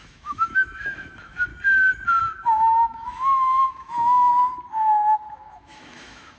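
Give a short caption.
A person whistling a tune.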